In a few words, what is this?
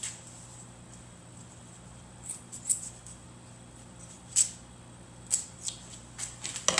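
rope handling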